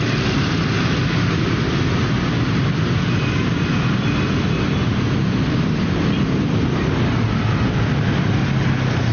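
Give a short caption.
Steady city road traffic from cars and motorbikes: a continuous low rumble of engines and tyres.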